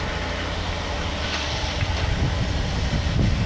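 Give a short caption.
Yanmar ViO57 mini excavator's diesel engine running with a steady low rumble as the arm moves the bucket.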